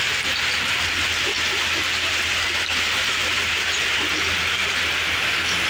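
Rain falling steadily onto floodwater, an even hiss with scattered drop taps and one sharper tap about two and a half seconds in.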